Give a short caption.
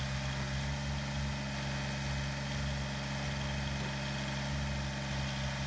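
Komatsu PC27MR-2 mini excavator's diesel engine running steadily while the machine swings its upper structure and works the boom and bucket.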